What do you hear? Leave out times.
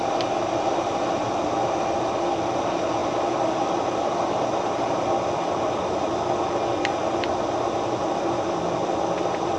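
Camp stove burner running with a steady roar, with a few light clicks over it.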